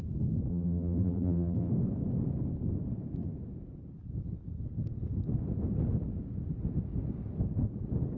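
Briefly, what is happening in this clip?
Wind buffeting the microphone.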